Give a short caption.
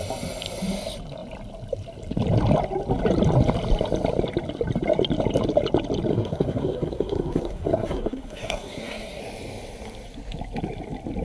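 Scuba regulator breathing underwater, heard from the diver's own mouthpiece.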